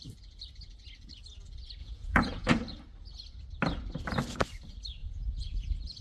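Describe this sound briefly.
Stones being gathered and tossed into a tractor trailer: a string of irregular hard knocks and clatters, about ten in all, under birds chirping steadily.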